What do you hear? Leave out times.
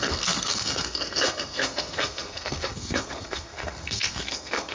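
Close-miked chewing of a mouthful of kimchi bibimbap, a dense run of small wet crunches and smacks.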